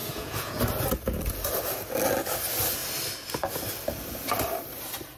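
Cardboard shipping box being opened by hand: the lid and flaps scrape and rustle, with a few light knocks.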